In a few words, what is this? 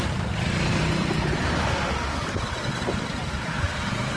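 car engine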